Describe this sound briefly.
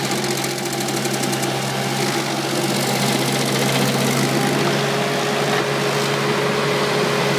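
Boxer 526DX mini skid steer's engine running steadily under load, powering a Bradco SG15 hydraulic stump grinder as it grinds a wood stump, with grinding noise over the engine note.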